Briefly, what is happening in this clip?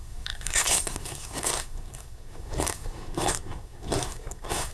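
Crunching and chewing of crisp chips, with rustling of the chip bags as a hand reaches in for more.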